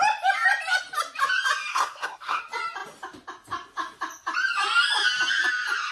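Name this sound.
laughter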